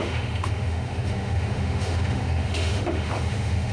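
A metal spoon scraping and knocking against a large aluminium pot as chunks of raw marinated beef are stirred, a few separate clinks, over a steady low mechanical hum.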